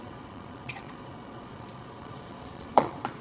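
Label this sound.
frying food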